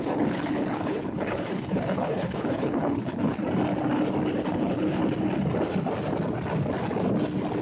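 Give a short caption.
Motorcycle engine running at steady revs while riding, under heavy wind rush.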